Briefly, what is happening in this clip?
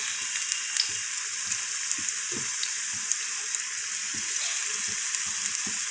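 Battered cauliflower pakoras deep-frying in hot oil in a karahi: a steady sizzle with small scattered crackles and pops.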